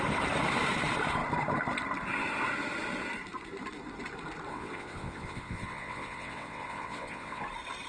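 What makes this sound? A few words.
scuba bubbles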